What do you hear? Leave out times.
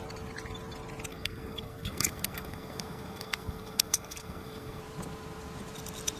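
Small metal clicks and taps as the parts of a nightlatch are handled and fitted together: the spring-loaded latch bolt set into the metal case and the cover plate placed on.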